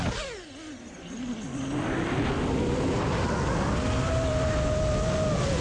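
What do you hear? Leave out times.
FPV freestyle quadcopter's motors and propellers whining, the pitch following the throttle.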